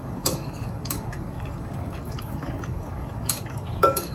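A person chewing a mouthful of food with her mouth closed, with a few faint, scattered clicks of metal chopsticks against a ceramic bowl.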